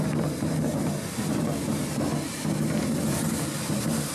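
Hand-held correfoc fireworks (carretilles) spraying sparks: a loud, continuous rushing hiss with crackling.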